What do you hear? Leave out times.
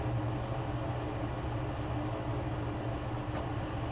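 Glassblowing bench torch burning steadily: a continuous flame rush with a low hum underneath.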